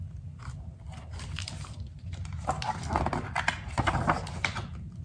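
Pages of a hardcover picture book being handled and turned: soft papery rustles and crinkles, thickest in the second half, over a steady low room hum.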